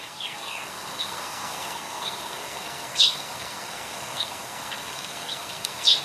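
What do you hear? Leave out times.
Birds chirping over a soft outdoor ambience: many short high chirps and a few quick trills, with four sharper, louder chirps spread through.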